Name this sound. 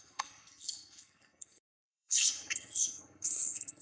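macaque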